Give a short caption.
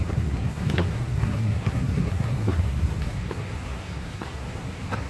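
Rain falling on wet foliage, with scattered sharp taps of drops over a steady low rumble.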